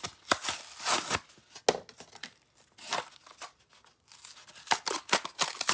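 Paper-backed cardboard of a toy's blister card being torn and peeled off its clear plastic blister, with the plastic crinkling. It comes in several ripping bursts, the longest near the end.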